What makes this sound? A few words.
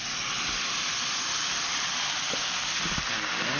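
sizzling pan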